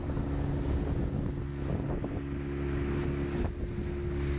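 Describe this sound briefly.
Boat engine running steadily under way, with wind on the microphone and water noise.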